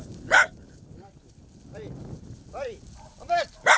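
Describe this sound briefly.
A dog barking a few times in short, separate barks over a quiet background.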